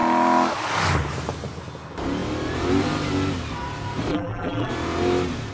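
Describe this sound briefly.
TVR Griffith 400's Ford 289 V8 heard from inside the cabin, accelerating hard, its pitch rising through the revs again and again. Brief lifts and downshifts come between the climbs.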